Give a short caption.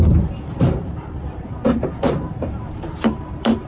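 Handling noises on a stainless steel exam table while a cat is brushed.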